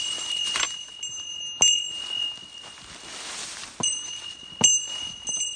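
A bear bell jingling with each stride, a clear high ring struck again and again at uneven intervals with a short lull in the middle, over footsteps rustling through dry fallen leaves.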